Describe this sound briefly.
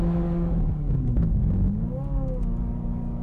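Ferrari F355 Challenge's 3.5-litre V8 heard from inside the cabin, driven hard on track.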